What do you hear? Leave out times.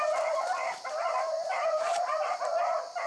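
A pack of beagles baying with many overlapping voices, giving tongue as they run a rabbit's scent trail.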